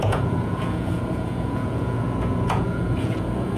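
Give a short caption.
Steady rumble and hum inside the restroom of a Long Island Rail Road M7 electric railcar.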